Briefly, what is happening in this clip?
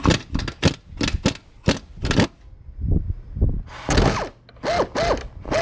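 Pneumatic impact wrench hammering in several short bursts on the Honda Gold Wing's muffler mounting bolts, loosening them.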